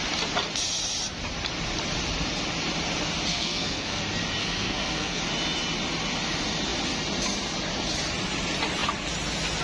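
Three-way triangle-bracket drilling machine running: its electric drill motors run steadily while the bits bore angled and edge holes in pine blocks. There is a short hiss about half a second in and a few light clicks.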